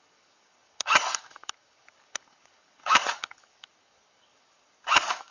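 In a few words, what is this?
airsoft gun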